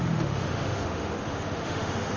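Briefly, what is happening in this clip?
Off-road 4x4's engine running under load as the vehicle is winched up a muddy track, over a steady loud rushing noise.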